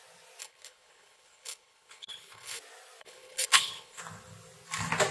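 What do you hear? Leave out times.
Bench handling noise: irregular clicks and rustling as test probes and leads are moved and multimeter buttons pressed.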